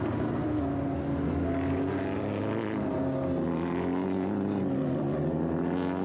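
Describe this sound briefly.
Several GT and touring race cars passing one after another at speed, their engines revving up and down through gear changes.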